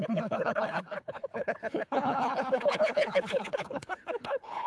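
A group of young men laughing hard together in quick, choppy bursts of several voices at once, trailing off into one long breathy vocal sound near the end.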